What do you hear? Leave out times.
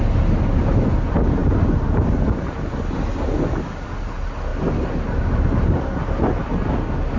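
Gusty wind buffeting the microphone on a ferry's open deck, over the steady rush of water along the hull and the ferry's low running noise.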